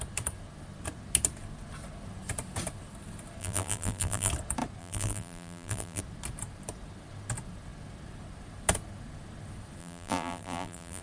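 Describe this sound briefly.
Typing on a computer keyboard: irregular runs of key clicks with short pauses between them.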